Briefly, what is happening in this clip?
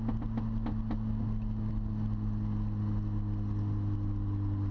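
R53 Mini Cooper S's supercharged 1.6-litre four-cylinder with a straight-piped exhaust, droning steadily while cruising, heard from inside the cabin.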